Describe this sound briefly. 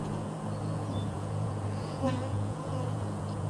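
Honeybees on the comb buzzing in a steady low hum.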